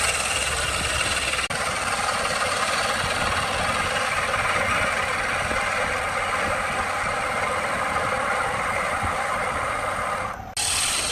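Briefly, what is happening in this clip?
Hand-held chisel cutting into a cedar log spinning on a wood lathe, shavings tearing off.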